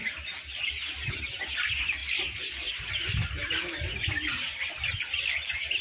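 A large flock of 40-day-old layer chicks peeping and chirping in a poultry house, many overlapping calls at once. A low rumble comes in near the end.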